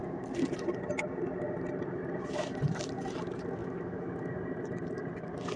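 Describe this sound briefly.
Scattered clicks and scrapes of hands working bait onto a fishing hook over a tin bait can, heard against a steady low hum made up of several tones.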